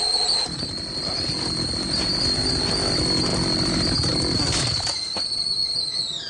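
Stovetop kettle whistling: one steady high whistle that slides down in pitch and dies away near the end. A low rumble sits under it for most of the first five seconds.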